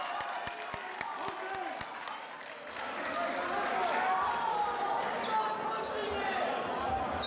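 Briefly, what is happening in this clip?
Basketball gym game noise: many spectators' voices and a ball dribbling on the hardwood court.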